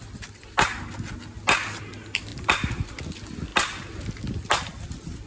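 Hammer striking walling stone in steady blows, about one a second, six sharp cracks in all, as a stone is knocked and shaped.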